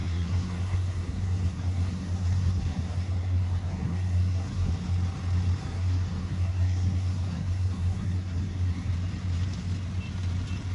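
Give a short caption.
Kubota DC-70X rice combine harvester running while it harvests, a steady low diesel engine drone.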